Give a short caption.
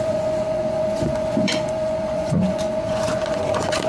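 A person eating with bare hands from a plate: quiet chewing and the small clicks and rustles of fingers picking at rice and food, over a steady high-pitched hum.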